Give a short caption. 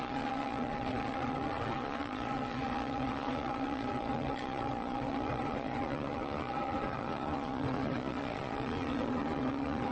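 Concrete pump truck's engine running at a steady speed: a constant low drone with a few steady higher tones riding over it.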